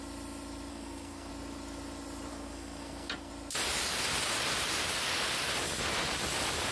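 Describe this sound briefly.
Gas welding torch flame hissing steadily with a low hum while filler rod is melted into sheet metal.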